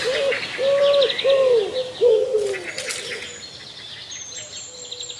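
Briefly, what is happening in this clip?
Forest birdsong.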